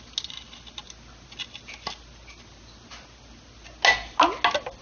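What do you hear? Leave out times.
Glitter Christmas ornament handled in a wet porcelain urinal bowl.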